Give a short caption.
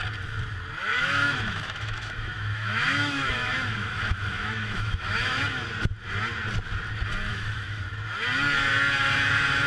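Racing snowmobile engine revving up and down over and over as the throttle is worked, heard from the rider's seat with wind rushing over the microphone.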